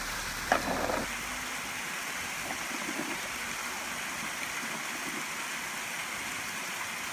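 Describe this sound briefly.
Shallow creek water rushing steadily over rocks and a small ledge waterfall, with occasional splashing from boots wading through the water.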